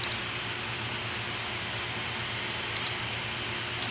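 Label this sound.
click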